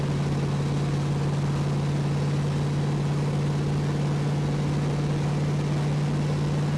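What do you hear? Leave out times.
Cab interior of a turbocharged Diamond T rat-rod truck cruising at steady highway speed: the engine drones at one constant pitch, under a steady rush of road and wind noise.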